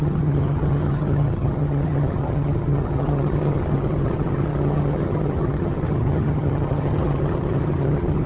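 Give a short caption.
Motorcycle riding at a steady cruise.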